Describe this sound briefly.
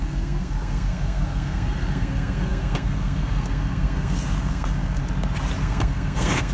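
Car driving slowly, heard from inside the cabin.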